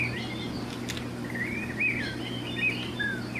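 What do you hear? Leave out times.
Small birds chirping and twittering throughout in quick, overlapping short calls, over a steady low hum.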